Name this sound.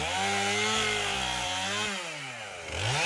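chainsaw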